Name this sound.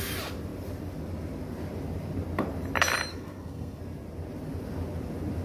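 cordless drill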